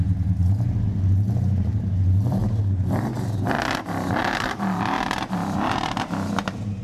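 Dodge Charger's engine idling with a deep, uneven rumble. From about three seconds in, a harsher hissing noise rides over it until near the end.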